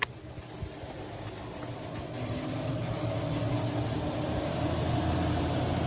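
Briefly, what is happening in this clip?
A steady low mechanical hum, like a motor running.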